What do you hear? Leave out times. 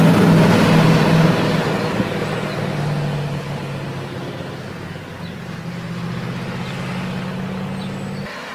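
Classic sports car engines on a road: one car's engine fades off in the distance.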